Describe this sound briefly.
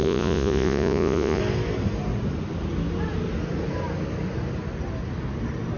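City street traffic running steadily.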